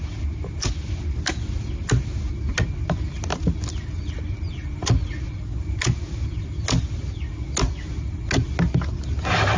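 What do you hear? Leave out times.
Pink slime being pressed and stretched by hand, giving sharp pops and clicks as trapped air pockets burst.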